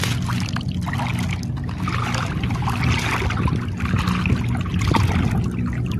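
Shallow water sloshing and trickling in uneven swells, over a steady low hum.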